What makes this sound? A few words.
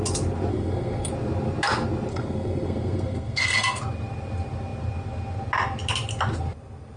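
canning jars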